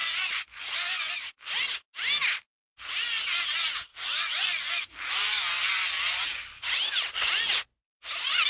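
A hand-cranked device worked close to the microphone, giving a mechanical whirring whose pitch keeps sweeping up and down as the cranking speeds and slows. It comes as about nine short takes, each under a second or so, cut apart by brief silences.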